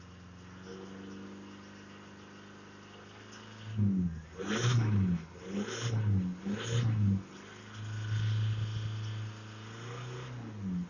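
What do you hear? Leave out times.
Isuzu D-Max 3.0-litre four-cylinder turbo diesel revved with the vehicle standing still.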